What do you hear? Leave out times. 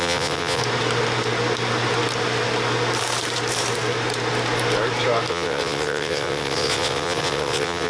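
Chocolate enrobing machine running steadily: a constant low hum from its motor, pump and belts, with the rush of the air blower that blows excess chocolate off the coated eggs. A few brief clicks sound over it.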